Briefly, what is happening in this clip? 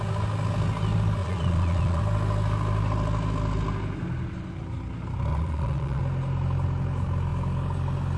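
A large engine idling steadily with a deep, even drone.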